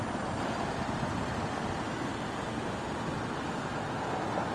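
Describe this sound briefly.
Steady outdoor road-traffic noise: an even, continuous rumble and hiss.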